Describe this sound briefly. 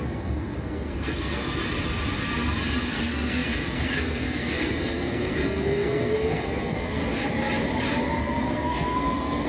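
District Line S7 Stock Underground train pulling away from the platform. Its traction motors give a whine that climbs steadily in pitch as it accelerates, and the wheels click over rail joints. The sound fades as the train leaves.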